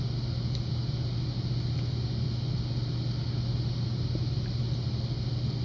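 Steady low room hum, with a couple of faint ticks from steel tweezers handling lock pins in a brass cylinder.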